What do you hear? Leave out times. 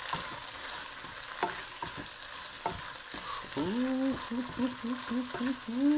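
Sliced andouille sausage with chopped onions and peppers sizzling in a nonstick pan while a slotted plastic spoon stirs through it, with light scraping clicks.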